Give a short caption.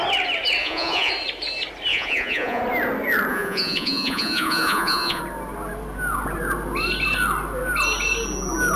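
Dense, rapidly repeated bird-like chirping, many calls overlapping.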